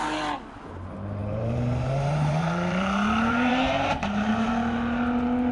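Cadillac ATS-V's twin-turbo 3.6-litre V6 with aftermarket downpipe, running hard. It rushes past at the start, then accelerates with the engine note climbing steadily until an upshift of the eight-speed automatic drops it about four seconds in, and it pulls on in the next gear.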